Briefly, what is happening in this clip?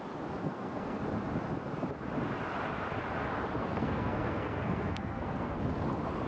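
Strong wind rushing over and buffeting the microphone. A car passes on the road.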